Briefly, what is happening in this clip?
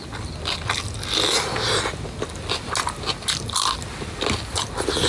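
Close-miked mouth sounds of a person eating: chewing and crunching, with many short sharp clicks. He is eating rice and pork curry by hand, with bites of raw green chilli and tomato.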